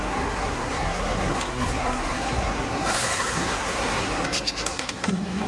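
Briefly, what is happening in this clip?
Steady loud hum and hiss of a lecture hall's background noise.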